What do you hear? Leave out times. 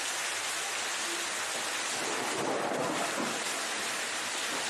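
Steady rain falling on leafy foliage, an even hiss.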